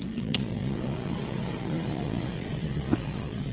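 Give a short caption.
A few sharp clicks of bonsai pruning shears snipping thin wired twigs, over a steady low hum.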